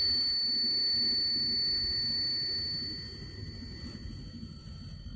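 A 600 oz-in stepper motor on a Gecko G540 driver spinning at about 5,300 RPM on a 179 kHz step signal, giving a steady high-pitched whine.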